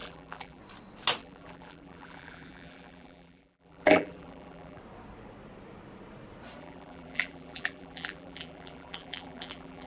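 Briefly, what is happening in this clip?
Drink preparation at a cafe counter.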